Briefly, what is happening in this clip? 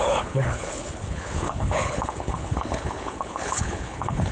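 Hands and shoes scuffing and knocking on rock as a climber downclimbs a rock face by hand, with the climber's breathing close to the body-worn microphone. The knocks and scrapes come irregularly throughout.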